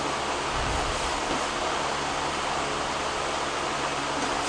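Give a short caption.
Loaded barbell with bumper plates knocking and being set down on a lifting platform during snatch deadlifts.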